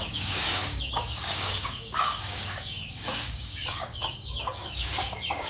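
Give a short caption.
Hens and chicks feeding on rice scattered on concrete, with clucking.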